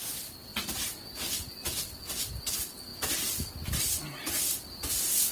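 A long-handled tool scraping and brushing against an old wooden window sill, clearing out built-up dirt and debris. It comes as a string of short, rough, hissy strokes, roughly two a second and irregular.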